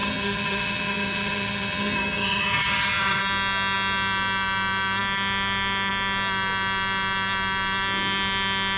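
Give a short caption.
Electric toothbrush running with its head pressed against a plate: a steady, even-pitched buzz, with fainter higher tones coming and going.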